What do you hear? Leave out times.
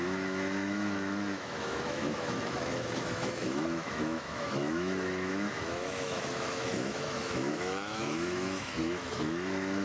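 Single-cylinder four-stroke engine of a Honda FL-series off-road buggy driven hard.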